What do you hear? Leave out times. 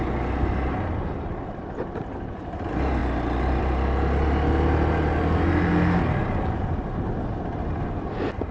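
Motorcycle engine running as the bike rolls slowly along a dirt trail, with a haze of road and wind noise.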